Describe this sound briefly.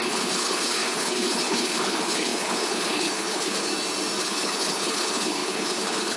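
Hoover All Terrain upright carpet cleaner running as it is pushed over a carpet stain: a loud, steady motor drone with a high whine.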